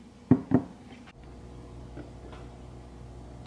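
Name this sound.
stove control panel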